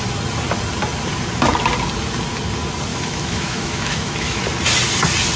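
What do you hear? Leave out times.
Fried rice sizzling in a hot pan over a steady low rumble, with a few sharp knocks of the spatula against the pan.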